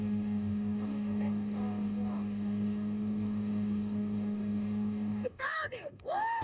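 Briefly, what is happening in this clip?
Motorboat engine running at a steady cruising speed, a constant low drone.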